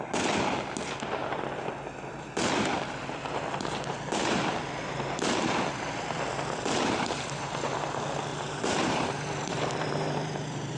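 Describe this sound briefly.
A 25-shot fireworks cake firing shot after shot, gold palm shells bursting with coloured stars.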